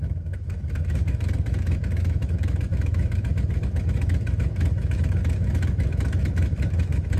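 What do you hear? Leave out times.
Twin-turbo 6.0-litre V8 in a Pontiac GTO running just after a cold start following about two months parked.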